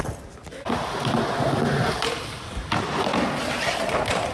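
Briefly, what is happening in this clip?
Skateboard wheels rolling over concrete, broken by sharp clacks and impacts from the board hitting and landing.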